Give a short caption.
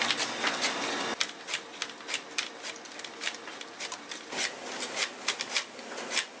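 Cauliflower being shaved on a mandoline slicer.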